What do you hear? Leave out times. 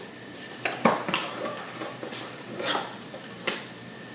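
Scattered soft clicks and slaps of hands meeting and brushing while signing in sign language, about six in all, over faint room tone.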